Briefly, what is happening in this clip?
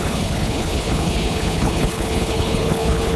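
The 350 HP inboard engine of a 1953 Greavette wooden runabout runs at speed under a rush of wind and water noise.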